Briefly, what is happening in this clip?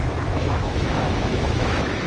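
Strong wind buffeting the microphone over the rush of waves breaking along the hull of a sailing yacht driving hard through rough seas. It is a loud, continuous roar with a heavy low rumble.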